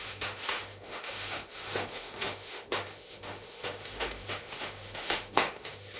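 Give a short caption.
Scissors cutting through a sheet of non-adhesive aluminium-foil shelf liner.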